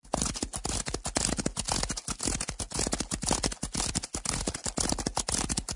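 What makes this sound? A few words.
horse hooves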